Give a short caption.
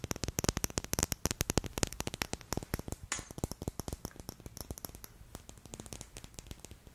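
Rapid, crisp tapping and scratching of fingernails on a plastic eyebrow-makeup tube, held close to the microphone.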